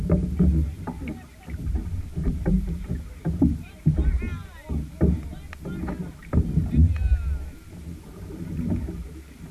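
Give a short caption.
Knocks and thumps of paddles and bodies against an outrigger canoe's hull as crew change over from a chase boat, over a low rumble, with faint voices.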